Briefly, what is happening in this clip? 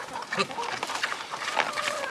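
Pigs grunting as they eat corn in and beside a wire crate.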